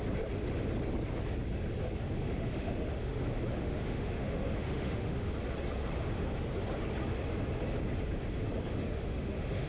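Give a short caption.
KiwiRail diesel locomotives and rail cars rolling past close by, a steady loud rumble of engines and wheels on the track.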